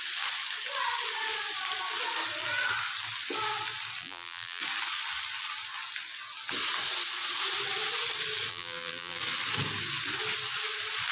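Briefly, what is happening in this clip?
Grated carrot halwa sizzling in a non-stick pan while a wooden spoon stirs and scrapes through it, the last of its water cooking off as it starts to release ghee.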